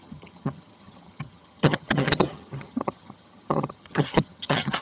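Scratchy rustling and light knocks of pencil and paper being worked and handled, in two clusters about two and four seconds in.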